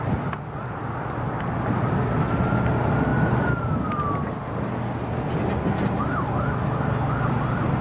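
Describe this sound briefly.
A distant siren wails over a steady low rumble.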